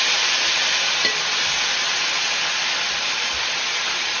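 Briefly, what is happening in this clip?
Raw beef steaks sizzling on a hot electric grill plate.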